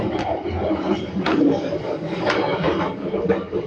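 Interior running noise of the Argo Parahyangan train carriage: a steady rumble with several sharp knocks through it.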